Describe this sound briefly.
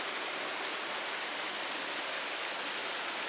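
Small waterfall cascading through a narrow rock chute.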